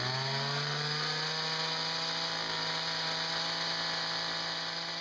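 Ryobi two-stroke string-trimmer engine, fitted as a small boat motor, running at high revs with its propeller churning water in a tub. The revs climb over the first second, then hold steady and fade slightly near the end. There is too little water over the prop, so it throws spray instead of biting.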